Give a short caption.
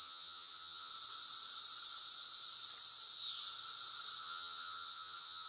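Loud chorus of Brood XIII periodical cicadas.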